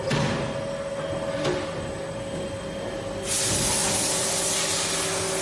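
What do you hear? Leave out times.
Hydraulic compression moulding press for melamine tableware at work.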